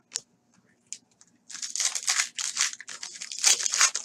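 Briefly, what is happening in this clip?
Plastic wrapper of a trading-card pack torn open and crinkled by hand: a few light ticks.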